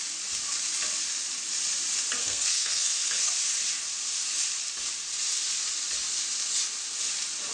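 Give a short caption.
Beef strips sizzling in oil in a frying pan over high heat, frying rather than stewing, with a knife, fork and spatula clicking and scraping against the pan as the meat is cut up and turned.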